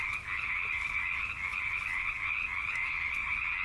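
Frogs calling in a steady, high trill.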